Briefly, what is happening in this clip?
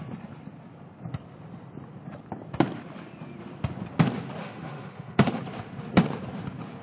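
Aerial fireworks shells bursting.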